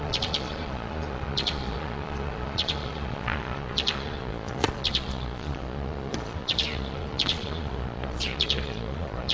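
A bird chirping over and over, short high notes in quick pairs and triplets, over a steady low rumble. A single sharp knock sounds about four seconds in.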